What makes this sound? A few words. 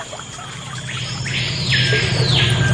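outboard motor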